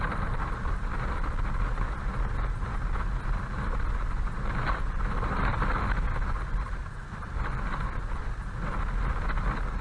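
Car driving slowly on a gravel road, heard from inside: steady engine hum and tyre noise that swells and fades every second or two.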